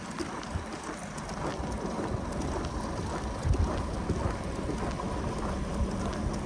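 Footsteps crunching on packed snow over a steady outdoor hiss, with one low thump a little past halfway.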